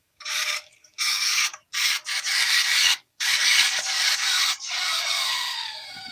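Homemade candle-heated pop-pop steam boat's nozzle sputtering at the waterline in irregular spurts of hiss, some under a second and the longest over a second. Near the end the spurts give way to a fainter, steadier hiss.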